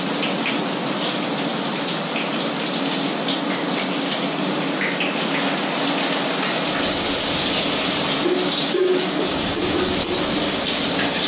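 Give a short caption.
Patties frying in a pan, sizzling and crackling steadily.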